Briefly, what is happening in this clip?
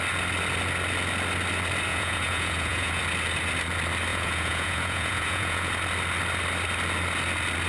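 Engine of a small caged single-seat racing car, heard from the car itself, running at racing speed. The level stays steady with no let-up.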